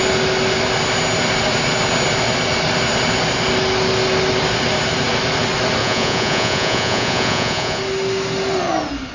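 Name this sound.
shop vacuum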